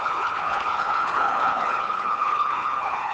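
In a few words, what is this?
crowd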